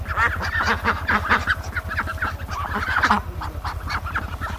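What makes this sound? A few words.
puppy, duck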